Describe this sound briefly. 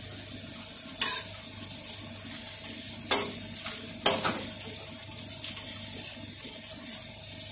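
Chopped onion and tomato frying in oil in a steel kadhai, a steady sizzle, while a metal ladle stirs.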